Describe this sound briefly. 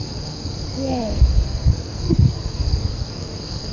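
Insect chorus, most likely crickets.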